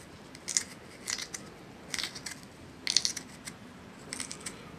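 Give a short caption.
Raw spiral-cut potato being spread apart along a wooden skewer by hand.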